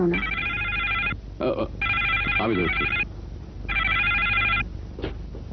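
Telephone ringing: three rings of about a second each, with short gaps between them.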